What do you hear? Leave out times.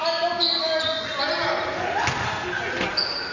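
Basketball being dribbled and bouncing on a hardwood gym floor, with players and onlookers talking and calling out throughout, all echoing in a large hall.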